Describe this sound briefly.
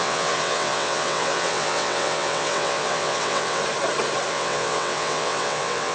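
Kubota KL270 diesel tractor running steadily under load as it pulls a wide Kobashi harrow through a flooded rice paddy, puddling it. It grows gradually fainter as it moves away.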